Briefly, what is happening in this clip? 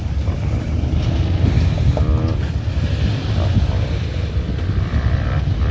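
2021 Toyota Tacoma TRD Off Road's engine running low and steady as the truck crawls slowly over dirt ruts, its pitch wavering a little.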